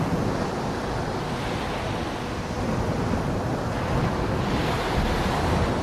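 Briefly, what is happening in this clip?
Ocean surf.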